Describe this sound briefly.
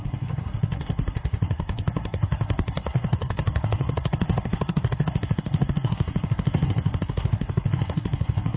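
Honda CB350 H'ness motorcycle's air-cooled single-cylinder engine running steadily under way.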